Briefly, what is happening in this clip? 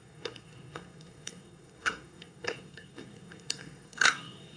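Close biting and chewing of dry clay and chalk pieces.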